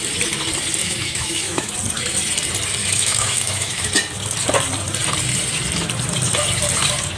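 Tap water running onto raw shrimp in a stainless steel colander as hands rub and rinse them, a steady hiss. A few light knocks against the metal bowl come about four to five seconds in.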